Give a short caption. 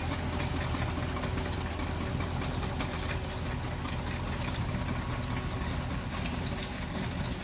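Caterpillar crawler dozer running steadily as it tracks slowly across loose dirt, its diesel engine humming under a dense clatter of knocks from the steel tracks.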